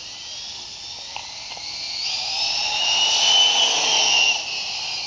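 Arrma Typhon 6S 1/8-scale RC buggy's brushless motor and drivetrain whining at speed on the road. The high-pitched whine grows louder as the car approaches, is loudest about three to four and a half seconds in with its pitch gliding, then falls away suddenly as it passes.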